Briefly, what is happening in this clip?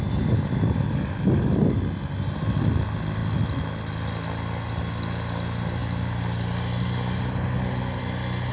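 Paramotor engine and propeller running steadily at a low, even speed.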